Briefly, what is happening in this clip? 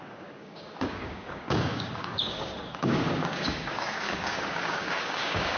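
Table tennis ball clicking off paddles and table.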